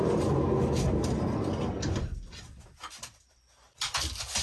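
A loud low rumble that fades away over the first two or three seconds, then sharp scratchy clicks from about four seconds in as a Labrador retriever steps up into the camper van, its claws and harness scraping on the floor.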